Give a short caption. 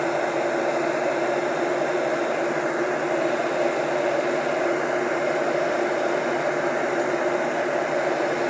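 Heat gun running steadily, its fan blowing hot air to shrink heat-shrink tubing over braided-sleeved wires: an even rush of air with a steady motor hum.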